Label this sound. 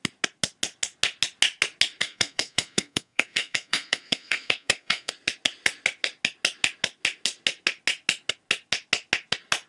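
finger snapping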